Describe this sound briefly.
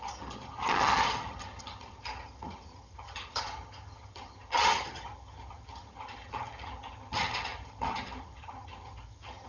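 A handsaw cutting and scraping at an old charred timber beam, in short irregular strokes with scattered knocks and rubbing of wood.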